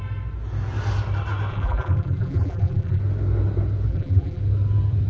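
A steady low background hum or rumble, with no speech over it.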